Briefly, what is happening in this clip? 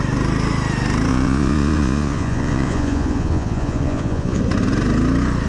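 Engine of an engine-swapped Poulan riding lawn mower running loud under load.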